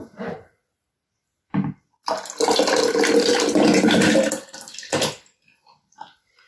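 Lemon juice and pulp poured from a plastic citrus juicer bowl into a glass jug, splashing for about two and a half seconds. A few short knocks come before the pour and one after it.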